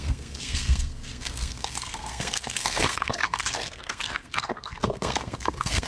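Golden retriever biting and crunching frozen treats, a beef liver ice waffle among them, fed by hand: a quick, uneven run of crisp crunches and chewing.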